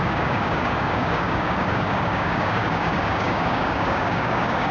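Steady urban street background noise: an even, low hum with no distinct events.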